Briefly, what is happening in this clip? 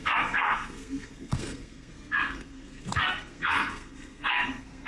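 Chihuahua–Dachshund mix puppy barking in short barks.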